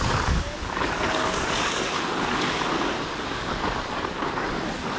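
Skis sliding and scraping over packed, groomed snow, a steady rushing hiss, with wind buffeting the camera microphone in a strong low gust in the first half second.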